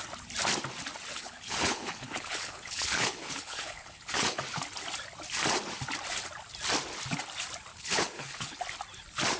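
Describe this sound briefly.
Water being bailed by hand from a shallow muddy pool with a plastic bucket.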